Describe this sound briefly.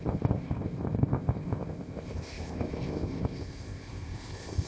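Caterpillar 345B hydraulic excavator's diesel engine working hard under load as it digs and loads rock, with frequent knocks and clattering of stone against the steel bucket.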